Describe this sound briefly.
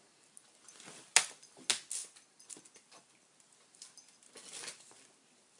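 Scattered soft rustles, clicks and knocks of a Japanese Akita nosing at a kitten in a plastic basket.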